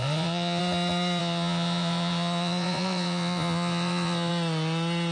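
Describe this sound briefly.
Brand-new Husqvarna 592 XP two-stroke chainsaw idling.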